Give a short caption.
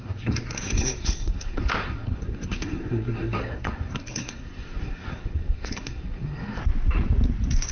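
Clay poker chips clicking and clacking as players riffle and stack them on the table, many quick sharp clicks throughout, with low chatter from the players.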